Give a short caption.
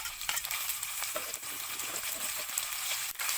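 Minced garlic sizzling in oil in a nonstick pan, stirred with a metal spatula that scrapes and taps the pan.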